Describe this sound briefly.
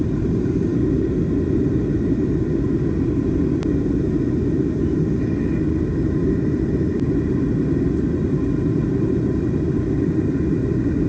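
Jet airliner's cabin noise in flight: a loud, steady rushing drone of engines and airflow, deepest in the low range, with faint steady tones above it.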